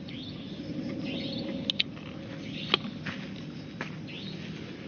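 Forest campsite ambience: a low steady rumble under a short animal call that repeats about every second and a half, with a few sharp clicks near the middle.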